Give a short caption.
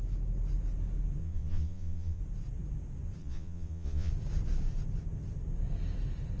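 BMW X5 4.4i's 4.4-litre V8 and road noise inside the cabin while driving, a steady low rumble.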